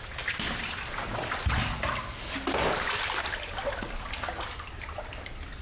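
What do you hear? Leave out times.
Water sloshing and trickling as a person wades through a shallow pool in a rock channel.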